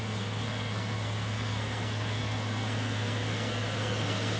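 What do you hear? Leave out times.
Agco Star 8360 tractor's 14-litre Cummins diesel running steadily under load while pulling a vertical-till tool through the ground.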